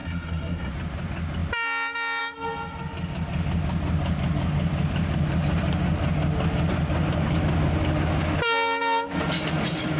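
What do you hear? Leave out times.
Diesel locomotive's engine running steadily as it approaches.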